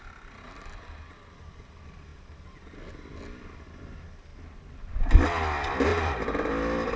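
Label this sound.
dirt bike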